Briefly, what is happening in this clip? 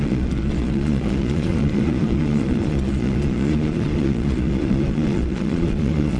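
Cabin noise inside a Boeing 737-800 taxiing on the ground: a steady low rumble with a constant hum from the CFM56 engines at taxi power, heard through the cabin.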